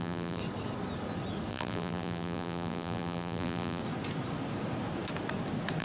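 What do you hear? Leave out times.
Knife blade clicking and ticking against small fish as they are scaled and cleaned by hand.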